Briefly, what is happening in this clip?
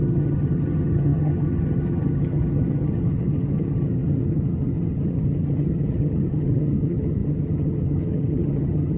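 Steady cabin roar inside a jet airliner on its landing approach: engine and airflow noise heard from a window seat over the wing.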